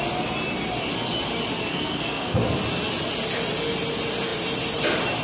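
Five-axis CNC router's Colombo spindle cutting over steady machine noise. A thump comes about two seconds in, then a steady whine with a high hiss for about two seconds that stops sharply.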